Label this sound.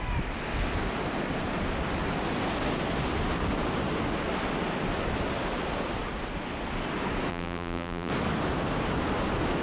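ocean waves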